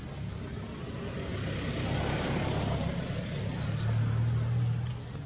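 A motor vehicle going by: a low engine hum that grows louder through the middle and fades near the end.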